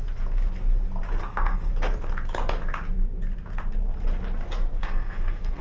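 Irregular footsteps and scuffs on a gritty tunnel floor, with a steady low rumble underneath.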